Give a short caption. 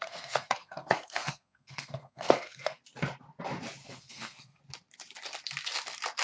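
Foil trading-card pack wrappers being torn open and crumpled, in irregular crinkling bursts with short pauses between.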